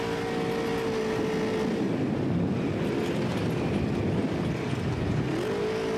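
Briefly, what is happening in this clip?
Polaris RZR side-by-side dune buggy engine running under way over sand.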